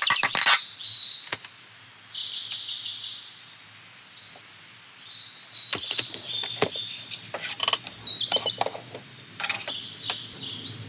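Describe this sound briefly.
Clear packing tape pulled off a handheld tape dispenser in several loud strips and torn off on its cutter, over soft high chirping in the background.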